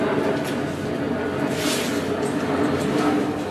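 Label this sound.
charger cable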